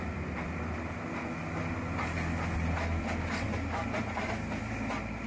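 Nilgiri Mountain Railway train hauled by a steam locomotive, moving slowly with a steady rumble. About two seconds in comes a run of sharp metallic clicks, about three a second, which stops about half a second before the end.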